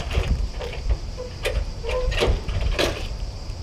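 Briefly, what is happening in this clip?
Irregular metallic clicks, knocks and rattles of a curtain-side trailer's curtain buckles and straps being hooked onto the bottom rail and tightened.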